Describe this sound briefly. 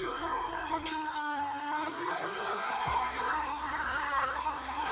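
Original roof-mounted siren of a 1971 VW Kombi (Type 2 bay-window) ambulance wailing, its pitch rising and falling slowly.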